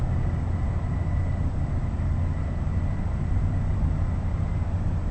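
Wind buffeting the microphone: a steady low rumble with a fluttering level, and faint thin high-pitched tones under it.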